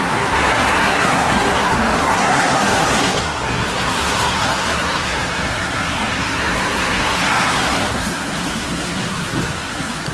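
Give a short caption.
Road traffic noise, steady engine and tyre sound from cars on the street, swelling a couple of times as vehicles go by, with wind on the microphone.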